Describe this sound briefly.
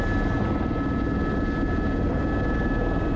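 Airbus H125 (AS350 B3) helicopter heard from inside the cockpit: a steady low main-rotor drone under several constant high turbine whines, all unchanging.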